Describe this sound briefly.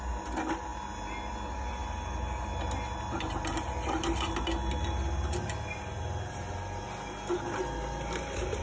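MIUI 43 rpm cold-press slow juicer running: a steady motor whirr with scattered sharp cracks and clicks as the auger crushes fruit pieces.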